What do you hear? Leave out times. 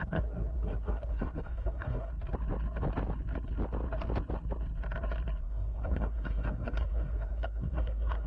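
Mountain bike ridden over a dirt singletrack: a steady low rumble with a constant clatter of small rattles and knocks from the bike as it rolls over the bumpy trail.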